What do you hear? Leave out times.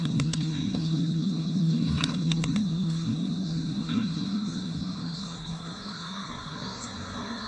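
Steady high insect trilling.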